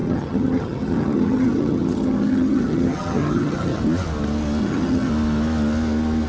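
Dirt bike engine revving up and down in quick throttle blips while riding a trail section, then holding a fairly steady note for about two seconds before easing off near the end.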